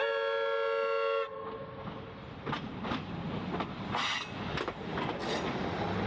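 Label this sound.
diesel railcar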